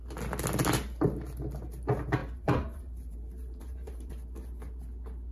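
A deck of tarot cards being shuffled by hand: a rustling shuffle in the first second, then a few sharp card snaps, the loudest just before three seconds in.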